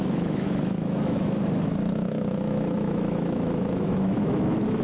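Motorcycle engine running steadily under way in traffic, with road and wind noise.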